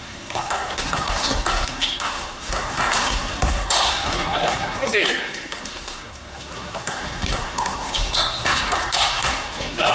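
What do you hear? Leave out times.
Table tennis balls clicking off bats and tables in irregular rallies, with voices talking in the background.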